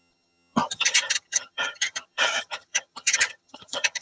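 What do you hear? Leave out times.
Irregular light metal clicks and ticks from the steel bed-frame hardware as a bolt and nut are fitted by hand at the rail-to-headboard joint.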